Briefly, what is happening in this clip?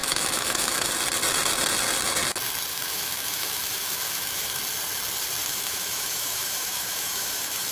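Flux-core MIG arc welding with .030 flux-cored wire on 3/16-inch steel plate, from a Vulcan OmniPro 220 running on 120 volts.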